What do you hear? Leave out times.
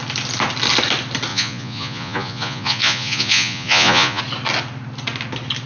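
Hard, smoked armored catfish shell cracking and clicking as it is pried apart by hand, with a chef's knife knocking and scraping on a plastic cutting board. Irregular clicks and knocks throughout.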